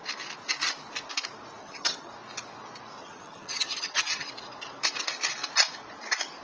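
A cat crunching dry kibble from a metal bowl. The faint, crisp crunches come in quick clusters with short pauses between them.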